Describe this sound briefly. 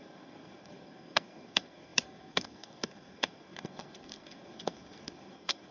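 A small blade chopping dry sticks into kindling.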